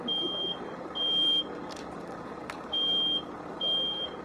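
Smoke alarm sounding its high-pitched beep in the three-beep pattern: three half-second beeps, a pause, then three more. This is the evacuation signal given when it senses smoke.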